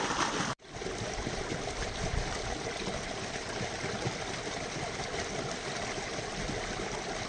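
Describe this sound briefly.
Brook of running water babbling and trickling steadily.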